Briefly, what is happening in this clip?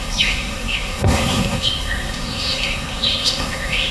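Wild birds singing and chirping faintly in the background, with a few sharp clicks.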